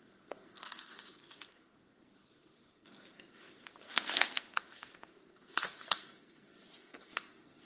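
Crinkling and crunching from a pack of small lemon-filled wafers being handled and tasted, in three short bursts, the loudest about four seconds in.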